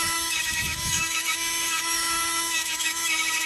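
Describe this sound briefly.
Small 12-volt battery-powered chain grinder running with a steady electric whine, grinding the cutters of a chainsaw chain that was dulled by hitting nails.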